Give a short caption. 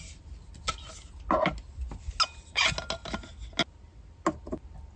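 Stainless vacuum flask and paper coffee cup being handled: several sharp clicks and knocks as the cup lid comes off and the flask cap is unscrewed.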